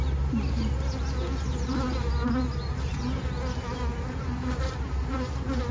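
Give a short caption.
Honey bees buzzing around an opened hive, with single bees passing close by in short buzzes that rise and fall in pitch.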